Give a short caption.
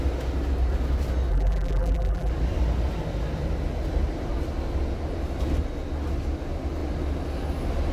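Cabin noise on board a moving double-decker bus.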